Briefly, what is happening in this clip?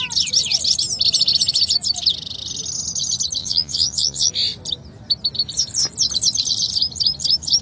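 Two caged canaries singing against each other.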